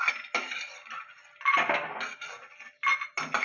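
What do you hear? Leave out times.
Metal spatula scraping and clinking against a non-stick kadhai while scooping out roasted cashews and almonds, with the nuts clinking into a small steel bowl.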